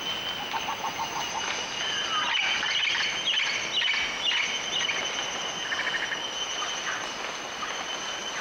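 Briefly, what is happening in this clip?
Rainforest ambience: a steady high insect drone runs throughout.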